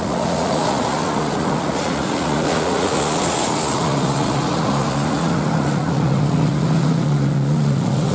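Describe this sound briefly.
Citilink Airbus A320-214's CFM56 turbofan engines at takeoff thrust, a loud steady roar through the takeoff roll, lift-off and climb-out.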